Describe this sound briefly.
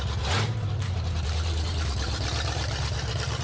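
A car engine running loudly.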